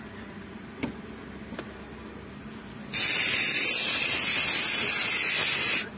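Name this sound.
spray can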